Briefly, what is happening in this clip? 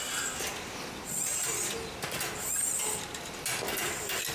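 Light metallic clinks, scrapes and rustles as a Bing carburetor's slide cap.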